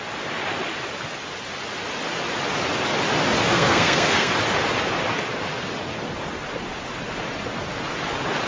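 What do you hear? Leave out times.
Surf breaking and washing up a sandy beach: a steady hiss of water that swells and ebbs with each wave.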